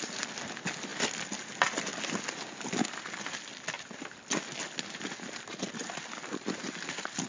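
Irregular rustling and crackling with many scattered sharp clicks over a steady hiss.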